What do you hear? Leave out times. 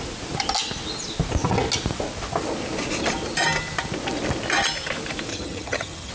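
Plastic parts of a car instrument cluster's odometer unit being handled and prised apart.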